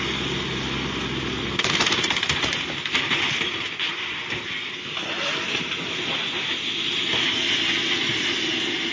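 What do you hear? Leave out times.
Turbine helicopter running on the ground, its main rotor turning with a steady low beat over the engine whine.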